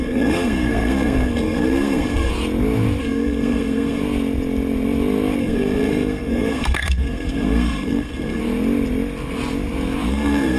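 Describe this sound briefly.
KTM 250 XC two-stroke dirt bike engine revving up and down continually as the rider works the throttle through tight trail.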